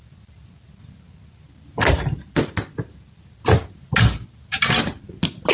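Two cats scuffling over a wooden chair back and sofa: paws and claws striking and scraping, a run of irregular knocks and scrapes starting about one and a half seconds in, the loudest near the end.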